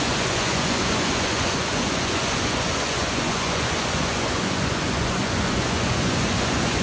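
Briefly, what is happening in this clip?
Waterfall cascading over rock ledges into a churning, foaming pool: a loud, steady rush of water.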